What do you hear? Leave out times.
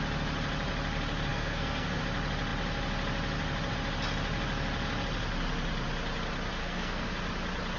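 John Deere compact tractor's diesel engine idling steadily, slowly growing fainter.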